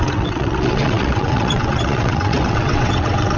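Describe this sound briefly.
John Deere 5310 tractor's diesel engine running steadily, heard from the driver's seat.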